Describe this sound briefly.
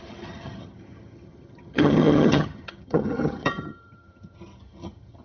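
Cooking in a hot pan: a metal utensil clinks against the pan several times, some clinks ringing briefly.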